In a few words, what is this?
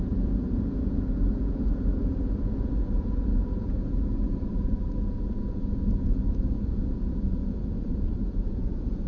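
car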